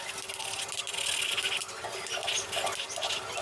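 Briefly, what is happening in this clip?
Chalk tapping and scraping on a blackboard in quick dotting strokes, a rapid irregular run of sharp taps.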